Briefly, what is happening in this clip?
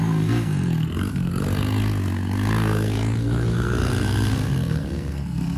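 Small pit bike engine running hard on a dirt track, its pitch rising and falling as the throttle is worked.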